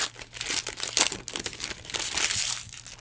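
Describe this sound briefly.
Plastic foil wrapper of a Panini football card pack crinkling as it is torn open and the cards are slid out, in several irregular bursts.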